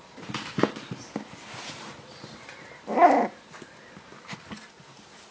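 A Border Terrier puppy gives one short bark about halfway through, the loudest sound here. Earlier there is a sharp knock, and light clicks and taps of paws run throughout.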